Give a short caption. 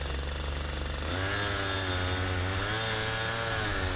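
Racing kart engine heard from the driver's seat.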